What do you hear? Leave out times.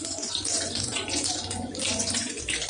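Hot oil sizzling and crackling in a steady rush around potato-and-egg chops deep-frying in a pan, as a wire skimmer lifts them out.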